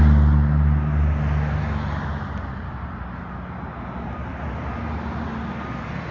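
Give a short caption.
Front-loader garbage truck's diesel engine revving and idling.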